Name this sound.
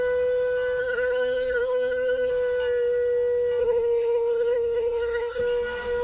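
steam locomotive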